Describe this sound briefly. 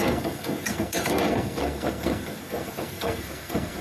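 A metal spatula scrapes and knocks against a steel kadai in irregular clusters while masala is stirred and sautéed, with the frying masala sizzling low underneath.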